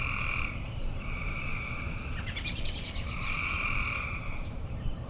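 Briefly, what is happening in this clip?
Tree frogs calling in a chorus.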